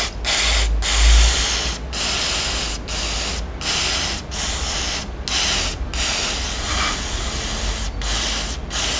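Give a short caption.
Cyclo brake parts cleaner aerosol spraying onto a bicycle's rear cassette in many short hissing bursts.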